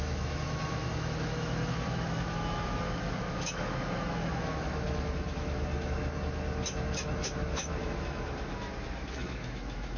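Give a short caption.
NOHAB MZ diesel-electric locomotive's engine, heard in the cab, running hard.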